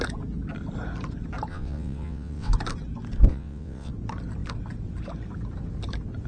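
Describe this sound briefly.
Small wooden outrigger boat riding at sea, with a steady low rumble underneath and scattered knocks and taps against the hull as a hand line is worked over the side.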